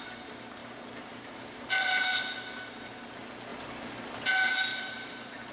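Copying lathe's cutter head biting into a square wooden axe-handle blank: two loud bursts of a pitched cutting whine, about two and a half seconds apart, each fading over about half a second, over the steady running of the belt-driven machine.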